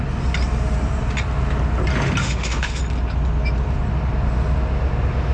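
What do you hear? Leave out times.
Diesel engine of a John Deere 245G track excavator running steadily as it digs and swings through concrete debris.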